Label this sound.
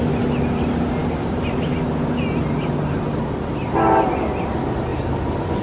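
train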